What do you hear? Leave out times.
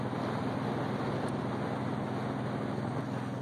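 Motorcycle engine running at a steady cruising speed, with wind rushing over the microphone.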